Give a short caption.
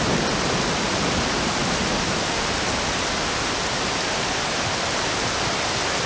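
Heavy rain falling steadily on a river's surface, an even, dense hiss.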